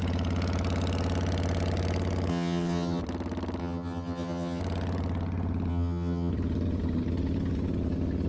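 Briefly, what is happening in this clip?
V-twin chopper motorcycle engine idling steadily.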